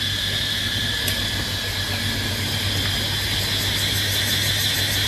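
Insects shrilling steadily in a tropical garden, in several high, continuous tones, with a fast pulsing buzz joining in about halfway through. A low steady hum sits underneath.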